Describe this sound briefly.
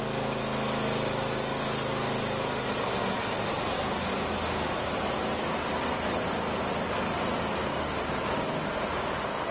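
Riding lawn tractor engines running steadily.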